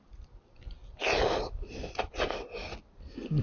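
Close-miked eating sounds as a mouthful of boiled sweet potato leaves dipped in soy sauce goes in: a loud wet slurping bite about a second in, then several shorter chewing and lip-smacking sounds. A brief low hum of the voice comes near the end.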